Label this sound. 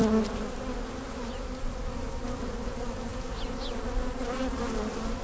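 bee swarm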